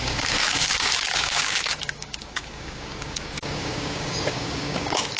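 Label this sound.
plastic crushing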